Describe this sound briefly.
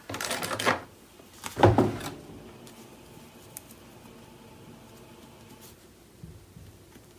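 Scrapbook paper being handled and shifted on a cutting mat: several short rustles.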